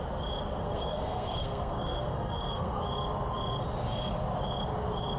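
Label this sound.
cricket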